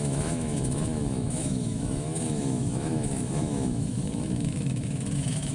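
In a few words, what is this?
motorcycle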